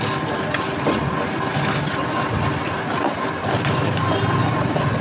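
Thick besan (gram flour) batter being stirred in a plastic bowl: irregular scraping and soft clicks of the utensil against the bowl, with one sharper click about three seconds in.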